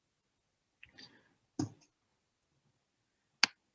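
Mostly quiet pause with a brief spoken 'so' about two seconds in, then a single sharp click near the end.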